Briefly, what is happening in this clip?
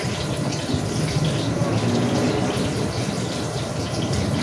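Lumpia Shanghai (small spring rolls) shallow-frying in very hot oil in a pan: a steady sizzle with fine crackling.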